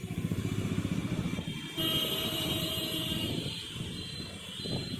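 Motor scooter riding through city traffic with its engine and road noise rumbling steadily. A vehicle horn sounds about two seconds in and holds for over a second. Short high beeps repeat near the end.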